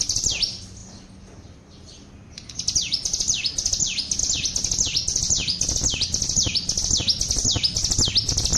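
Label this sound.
prinia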